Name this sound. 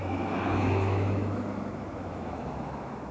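vehicle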